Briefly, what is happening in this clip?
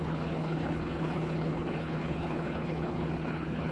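Skid steer engine idling steadily with a constant low hum.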